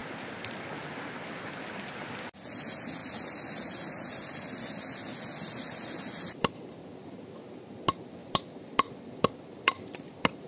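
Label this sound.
knife chopping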